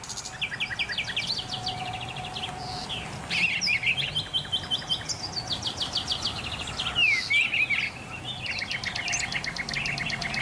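Songbirds singing: fast runs of repeated chirps and trills, several songs overlapping with hardly a break.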